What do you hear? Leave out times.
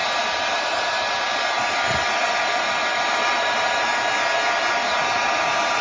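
Handheld heat tool blowing steadily to dry wet paint on a paper journal page: an even rush of air with a steady motor whine through it.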